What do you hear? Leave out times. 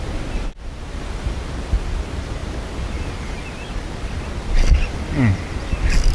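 Wind buffeting the microphone.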